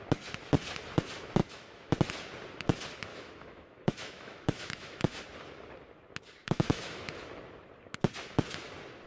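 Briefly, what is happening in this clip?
Fireworks going off: a quick, irregular run of sharp bangs, each trailing off in echo.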